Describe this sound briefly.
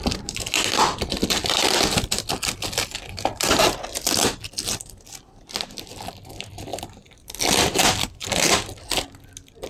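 Packing tape and plastic parcel wrapping being peeled, torn and crinkled by hand, in irregular bursts of tearing and rustling with short pauses between.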